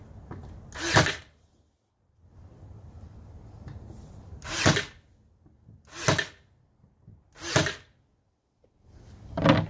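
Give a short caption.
Cordless nail gun firing nails through window casing trim, about eight shots.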